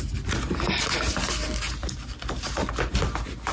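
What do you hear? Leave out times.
Clear plastic pocket pages of a trading-card binder crinkling and rustling as cards are slid out of their sleeves: a run of short, irregular, faint crackles.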